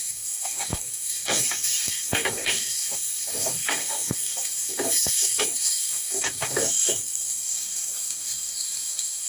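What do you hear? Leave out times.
Fish fingers sizzling in a flat non-stick frying pan, a steady hiss.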